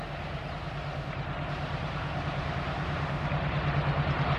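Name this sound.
diesel locomotive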